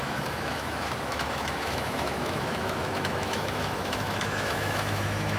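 Model railway train rolling along the track: a rake of Accurascale GBRF biomass hopper wagons hauled by a model Class 66, giving a steady low hum with light clicking of wheels over the rail joints. The hum grows a little louder near the end.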